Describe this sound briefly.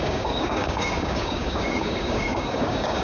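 Footsteps on a hard floor over the steady hubbub of a busy underground station concourse, with faint thin high tones coming and going.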